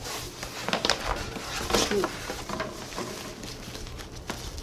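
Cardboard shipping box being opened by hand, with the paper and packing inside rustling and crinkling in short, irregular bursts and a few soft knocks.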